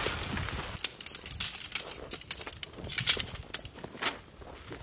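Nylon tent fabric rustling and flapping as a tent is shaken out and spread over a groundsheet, with a quick run of sharp crinkles and light clicks in the middle that fades near the end.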